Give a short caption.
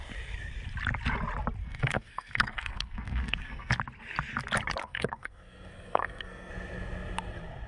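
Sea water splashing and sloshing around a handheld action camera at the surface.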